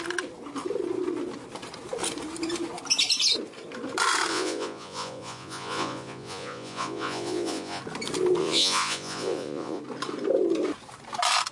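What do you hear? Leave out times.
Domestic pigeons cooing, with low, wavering coos overlapping throughout. Scattered sharp clicks and rustles sound over them.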